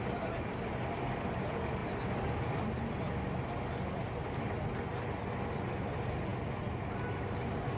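Inboard diesel engine of a wooden abra water taxi running with a steady low drone, with passengers' voices in the background.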